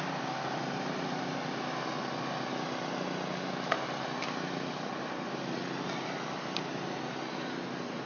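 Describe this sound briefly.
Skateboard wheels rolling on smooth concrete, a steady rumble.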